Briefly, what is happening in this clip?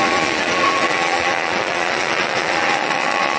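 MTH O-gauge model trains running on three-rail track: a steady rumble and wheel clatter.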